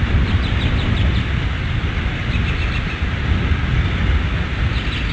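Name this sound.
wind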